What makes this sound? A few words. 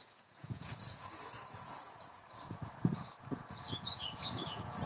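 birds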